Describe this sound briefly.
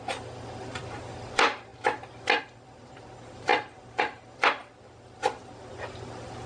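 Large kitchen knife dicing a tomato on a wooden cutting board: about twenty sharp chops in an uneven rhythm, some in quick runs of two or three, with short pauses between.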